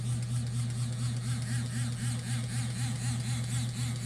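Electric motor of a small hose pump running with a loud, steady hum and a wavering higher tone, struggling to get up to speed without a big starting push; the men suspect it lacks enough starting current.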